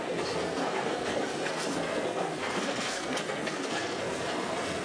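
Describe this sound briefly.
Railway carriage running along the track, heard from on board: a steady rumble of steel wheels on the rails.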